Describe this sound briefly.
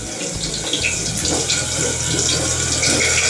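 Metal spatula stirring and scraping thick masala paste as it fries in a metal kadai, in repeated strokes.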